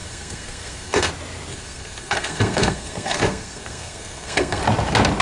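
Plastic parts inside an opened Apple LaserWriter Select 360 laser printer being handled, clicking and rattling. There is one sharp click about half a second in, then two clusters of clattering clicks.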